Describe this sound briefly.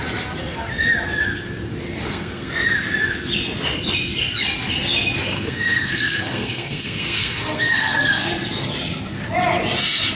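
Birds calling outdoors.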